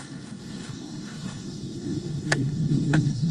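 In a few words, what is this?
handling noise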